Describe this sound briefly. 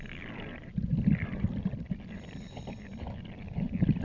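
A scuba diver breathing on a regulator, heard underwater.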